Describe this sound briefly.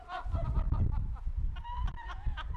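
High-pitched, choppy laughter in short bursts.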